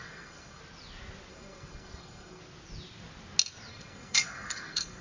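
A metal spoon clinking sharply against a steel plate four times near the end, while chilli powder is spooned out, the second clink the loudest. Behind it, a bird repeats a short falling chirp.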